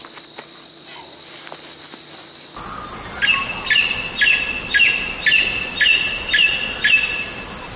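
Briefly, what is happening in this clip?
A faint quiet stretch with a few soft clicks.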